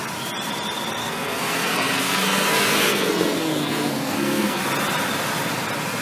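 Street traffic: a motor vehicle passes close by, its engine note swelling to a peak about two and a half seconds in and dropping in pitch as it fades away.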